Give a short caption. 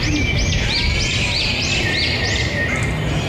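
Small birds chirping outdoors.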